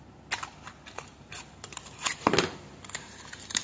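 Aluminium foil tape crinkling and crackling as it is handled: a run of irregular sharp crackles, the loudest about two and a half seconds in.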